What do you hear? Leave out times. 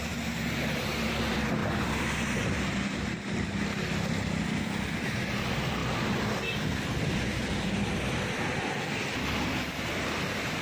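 Steady rushing roar of a swollen, muddy river in monsoon flood, churning over a step below the bridge.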